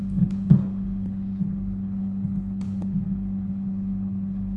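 A steady low electrical hum, with a few faint computer mouse clicks, two of them close together early and one near the middle.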